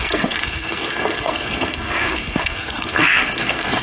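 Bicycle rattling and ticking with scattered small clicks as it rides over a bumpy grass and dirt path, with a brief louder whoosh about three seconds in.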